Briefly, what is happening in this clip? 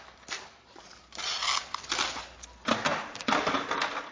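Skateboard clacking and scraping on stone: a series of loud hits and grinding scrapes as a skater bails off a ledge and the board clatters onto the paving.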